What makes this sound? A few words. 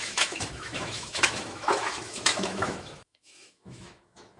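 splashing water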